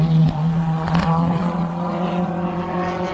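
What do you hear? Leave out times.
Rally car engine running hard on a steady note.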